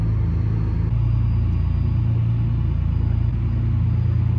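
Car ferry's engine running with a steady low drone.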